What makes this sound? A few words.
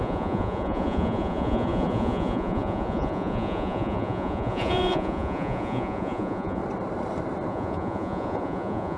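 car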